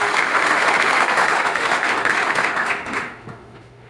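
Audience applauding, many hands clapping, dying away about three seconds in.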